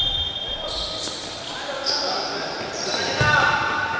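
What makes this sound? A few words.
referee whistle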